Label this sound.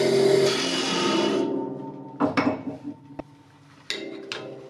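bench grinder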